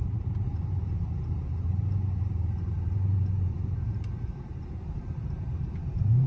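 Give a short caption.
Dodge Charger Scat Pack's 392 HEMI V8 (6.4 L) rumbling, heard from inside the cabin while driving, swelling several times under throttle.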